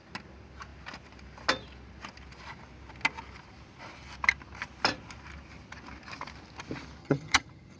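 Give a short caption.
Irregular plastic clicks and light rattles from a washing machine's control circuit board, its plastic housing and wire connectors being handled and pushed into place, over a faint steady low hum.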